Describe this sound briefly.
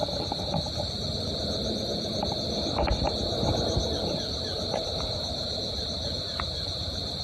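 A steady, high-pitched drone of insects calling, over a low outdoor rumble. Scattered faint clicks and taps run through it.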